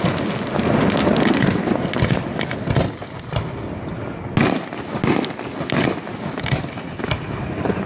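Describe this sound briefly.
Aerial firework shells bursting in rapid volleys of sharp bangs with crackle.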